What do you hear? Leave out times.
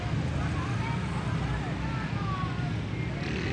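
Steady roadside traffic: car and motorcycle engines running and passing close by, with indistinct voices of people in the background.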